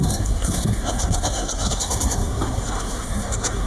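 A goat bleating: a short, wavering bleat about a second in and a fainter one a moment later, with low rumbling thumps near the start.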